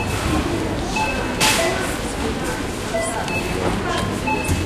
Shopping in the supermarket. The sound of the cashiers beeping.
Recorder: Tascam DR-40
City: Omsk
Recorded at 2014-03-29
supermarket, cashiers-beeping, hum, Shopping, field-recording